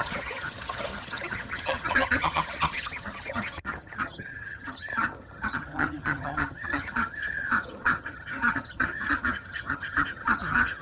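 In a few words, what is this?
duck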